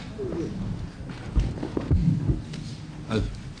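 Hearing-room background between speakers: faint low voices and a few dull knocks, the loudest about two seconds in.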